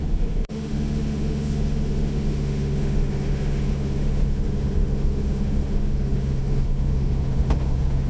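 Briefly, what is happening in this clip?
A car's engine and road noise heard from inside the cabin.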